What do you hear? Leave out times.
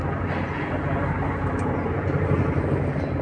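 Steady outdoor background noise with a low rumble, unchanging throughout.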